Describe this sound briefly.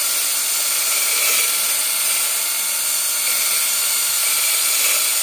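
Cordless 18 V Wilko drill spinning a wire brush at high speed against a metal coolant fitting, scrubbing off old gasket material.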